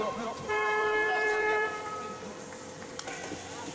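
A horn sounds one steady, loud note for just over a second, starting under a second in, over crowd voices and shouting.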